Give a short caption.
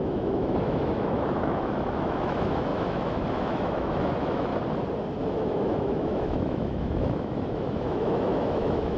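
Wind rushing over the microphone of a camera held out on a pole during a tandem paraglider flight.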